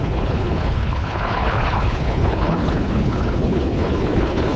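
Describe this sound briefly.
Skis running over freshly groomed corduroy snow.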